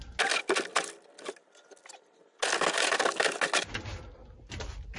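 Two short bursts of rustling and clicking handling noise, about two seconds apart, the first made of separate clicks and the second denser.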